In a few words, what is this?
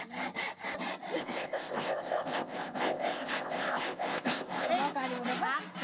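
hand saw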